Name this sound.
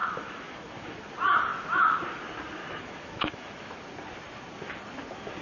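crow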